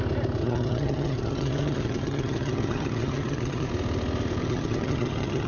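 Dirt bike engine idling steadily, with an even, unchanging beat.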